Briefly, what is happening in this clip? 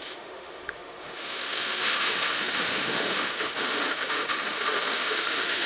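A Multiplaz 3500 steam-plasma torch is lit and warming up, giving a steady hiss.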